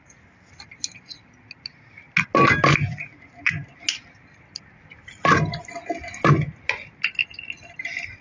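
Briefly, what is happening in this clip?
Scattered knocks and light clinks from handling a small APESPA electric water pump and a screwdriver on a hard floor.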